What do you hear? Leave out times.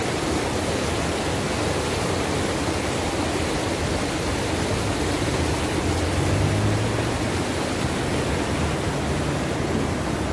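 Muddy creek running high and fast after heavy rain, its floodwater rushing over rocks in a steady wash of noise.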